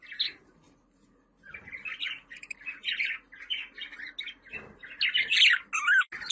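Budgerigar warbling and chattering: a run of quick chirps that grows louder and harsher about four and a half seconds in, with raspy squawks near the end.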